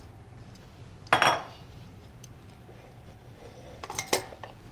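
Metal kitchen tongs and glass bowls clinking as noodles are moved into a glass mixing bowl: one loud clink about a second in and a few lighter clicks near the end.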